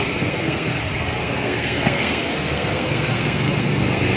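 Steady hum of street traffic.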